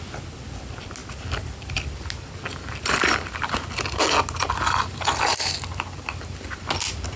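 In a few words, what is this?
slime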